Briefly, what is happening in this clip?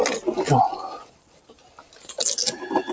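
Handling noise from a hoverboard's Velcro strap and plastic housing.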